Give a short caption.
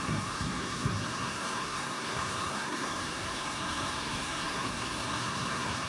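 Handheld hair dryer running steadily: a constant rush of air with a motor whine, dipping briefly in level a few times. It is blowing hot air to soften the glue of a label being peeled off stainless steel.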